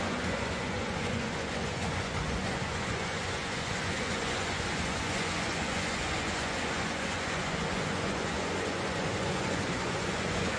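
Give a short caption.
Lionel O-27 Alco diesel model train running on three-rail track.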